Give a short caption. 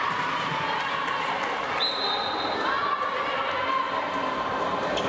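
Indoor handball game: a handball bouncing on the wooden court with scattered knocks, under players' and coaches' shouted calls in a large sports hall.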